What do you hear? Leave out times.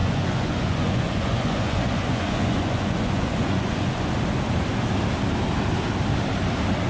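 Waterfall in high snowmelt flow: a loud, steady rush of falling water.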